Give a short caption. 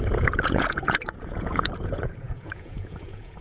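Scuba diver breathing through a regulator, heard underwater.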